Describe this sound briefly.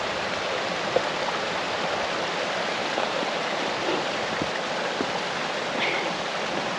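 Running water, a steady rushing like a fell stream.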